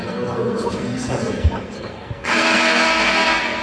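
Basketball arena ambience of crowd noise and court sounds, then about two and a half seconds in a steady arena horn sounds for about a second.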